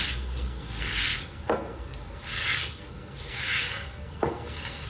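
Broom scrubbing a wet floor: four swishing strokes about a second apart, with three sharp knocks in between.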